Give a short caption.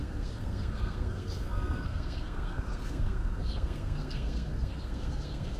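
Birds calling in outdoor ambience: a few short calls that rise and fall, repeated several times, plus scattered high chirps over a steady low rumble.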